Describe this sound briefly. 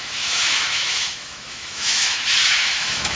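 Wooden rakes dragged through dry paddy rice spread on tarps, a hissing swish of loose grain with each stroke.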